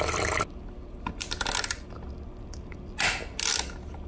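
A stream of green coolant pours from the engine's bleeder into a plastic container and stops under a second in. Then come scattered small metallic clicks and scrapes from a long screwdriver working the coolant reservoir's mounting screw, the sharpest about three seconds in.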